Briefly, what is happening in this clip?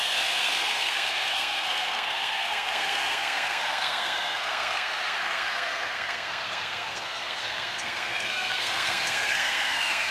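Stadium football crowd: a steady wash of crowd noise.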